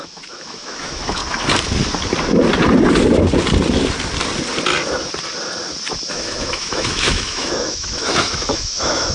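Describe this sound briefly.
Off-road dirt bike engine at low, uneven revs as it crawls over rock, with frequent knocks and clatter from the bike.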